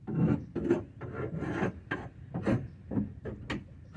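Hand scraper rasping over a surface in a chicken coop in quick repeated strokes, about two a second.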